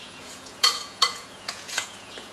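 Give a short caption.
Spoon stirring a thick, sticky fish paste in a glass bowl, clinking and scraping against the glass in irregular taps.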